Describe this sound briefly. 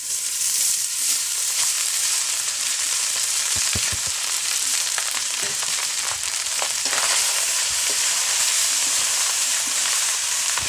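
Chicken masala and cooked basmati rice sizzling in oil in a kadai, stirred and scraped with a metal ladle.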